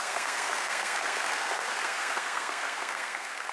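Audience applauding steadily, an even clatter of many hands that eases off a little near the end.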